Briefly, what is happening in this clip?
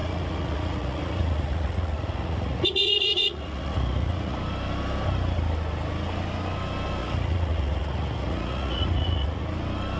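Motorcycle running at low speed with a steady low rumble, while vehicle horns toot on and off around it.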